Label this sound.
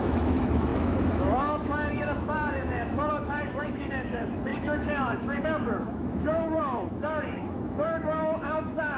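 race car engine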